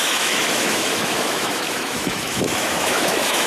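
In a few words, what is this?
ocean waves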